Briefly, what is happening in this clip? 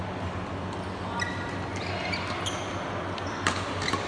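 Badminton rally: rackets strike the shuttlecock in sharp, irregular cracks, and shoes squeak briefly now and then on the court mat. A steady low hum runs underneath.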